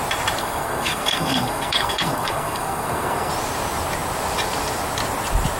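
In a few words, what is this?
speedometer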